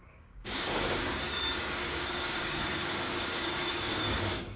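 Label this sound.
drill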